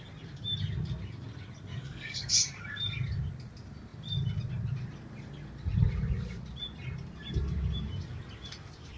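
Small birds chirping faintly and intermittently: short high chirps every second or so, with a louder burst about two and a half seconds in. Low muffled bumps on the microphone come and go underneath.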